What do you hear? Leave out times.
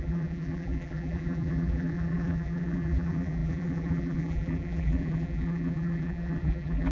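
Airbus A330-300 cabin noise during the climb after takeoff: the jet engines run at climb power, a loud steady rush with low humming tones.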